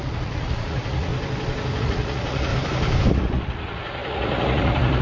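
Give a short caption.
Semi truck's diesel engine running with a hiss over it, as the driver slides the trailer tandems.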